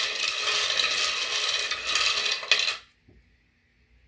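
A set of rune stones clattering as they are stirred and shaken together while the next rune is drawn: a dense rattle of small hard pieces knocking against each other. It stops abruptly about three seconds in.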